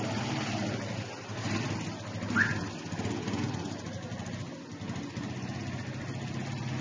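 Small motorcycle engine running steadily as the rider pulls away and rides off. A brief high rising chirp cuts in just under two and a half seconds in.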